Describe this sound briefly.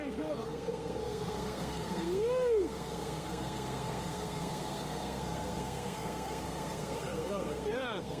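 Gas turbine engine of the Ghia Gilda show car spooling up.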